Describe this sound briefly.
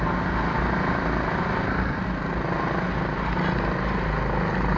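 Small single-cylinder minibike engine running at speed.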